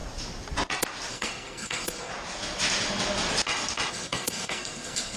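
Airsoft gun, a G&G ARP9 running on HPA with a Polarstar Jack engine, fired in quick single shots: about ten sharp cracks in pairs and short clusters as the shooter scores hits.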